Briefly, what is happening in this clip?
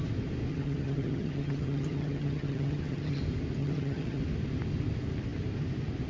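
Boeing 787-8 Dreamliner cabin noise at a window seat over the wing while climbing after takeoff: a steady deep rumble of engines and airflow.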